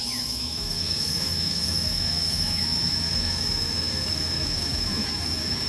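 Insects in tropical woodland: a steady high-pitched drone with a faint pulsing chirp above it, over a low rumble that swells and then eases near the end.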